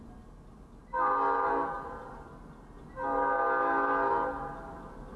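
Locomotive air horn sounding the grade-crossing signal: two long blasts and one short one, several chime notes sounding together in each blast.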